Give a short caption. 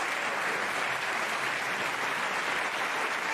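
Opera house audience applauding steadily after a tenor aria, the clapping starting as the orchestra's last chord dies away.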